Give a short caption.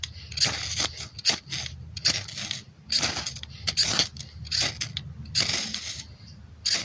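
A metal striker scraped again and again along a fire-starting rod, throwing sparks onto tinder.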